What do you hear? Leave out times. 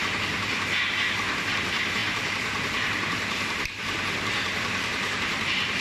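Automatic hog ring (C ring) making machine running, feeding wire and forming rings in a rapid, steady clatter over a low hum.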